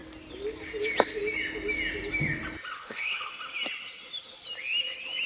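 Several birds chirping and calling: a mix of short high chirps and repeated arching whistled notes.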